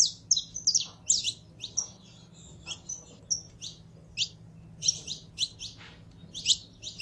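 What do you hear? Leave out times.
Saffron finches calling.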